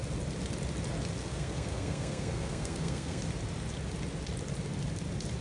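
Steady rain falling on wet ground and puddles, with a constant low rumble underneath.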